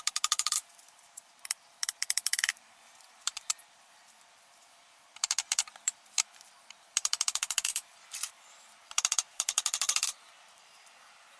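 Hammer nailing bamboo poles together: five quick runs of light, rapid taps with short pauses between.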